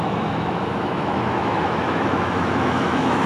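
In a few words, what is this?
aircraft engine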